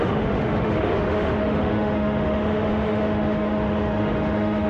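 Electric brushless motor and pusher propeller of a Bixler 3 foam RC plane running at a steady pitch in flight, loud and close to the onboard camera. Wind rushes over the microphone underneath it.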